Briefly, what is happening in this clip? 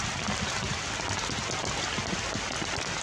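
Rain falling steadily on wet forest foliage, with many separate drops ticking close by.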